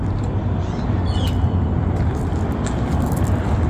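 Steady low rumble of outdoor background noise, with a few faint ticks scattered through it.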